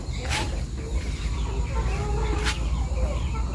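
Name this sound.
poultry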